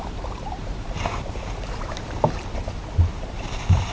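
Low wind and water noise aboard a small fishing boat, with a few light knocks in the second half.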